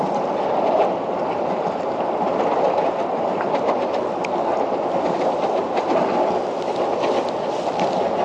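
Steady rumble of road traffic crossing the bridge overhead, with a few light clicks from handling the fishing reel and line.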